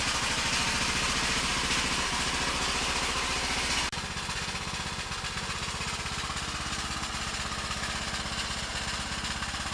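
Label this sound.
lawn mower engine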